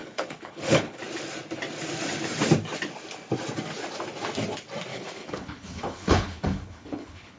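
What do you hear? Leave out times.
Large cardboard shipping boxes being handled and pulled apart.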